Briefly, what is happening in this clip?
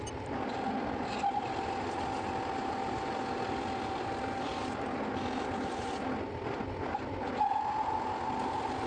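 Metal lathe running as a steel shaft is turned in its spinning three-jaw chuck: a steady machine noise with a whining tone, swelling louder briefly a few times.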